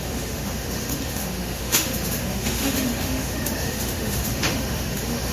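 Steady low rumble of a bakery kitchen, with a couple of light knocks about two seconds and nearly four and a half seconds in.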